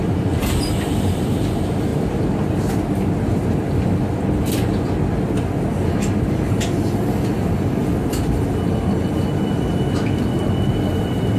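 Running sound inside a Yokohama Minatomirai Railway Y500-series motor car as the electric train pulls out of a station and picks up speed: a steady rumble of wheels and traction motors with a few sharp clicks. A thin, high steady tone joins about halfway through.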